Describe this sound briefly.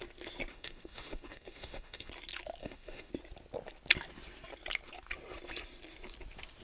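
Close-miked chewing of a bite of grilled chicken Caesar wrap: wet mouth clicks and small crunches one after another.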